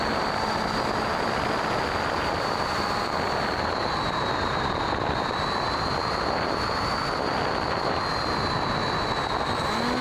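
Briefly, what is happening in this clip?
Electric motor and propeller of a Bixler foam model plane in flight, heard from its onboard camera: a high motor whine that wavers slightly in pitch over a steady rush of wind and propeller noise.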